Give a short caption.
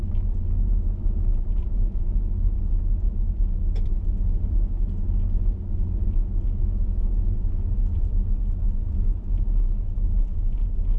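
Chevrolet V8 car cruising on a gravel road: a steady low rumble of engine and road noise.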